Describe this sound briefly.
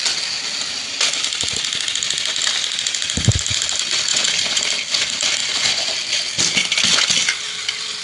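Battery-powered toy train's small motor and gears whirring with a fast, even rattle as it runs along plastic track pushing another toy vehicle.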